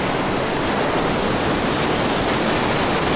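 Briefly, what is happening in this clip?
Rain falling with ocean surf breaking on the beach: a continuous rushing hiss that swells and eases slowly several times as waves come in.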